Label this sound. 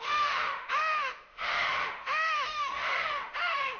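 crow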